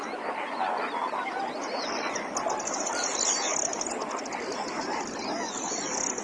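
A mixed chorus of many birds chirping and calling, with a high buzzy trill running through the middle.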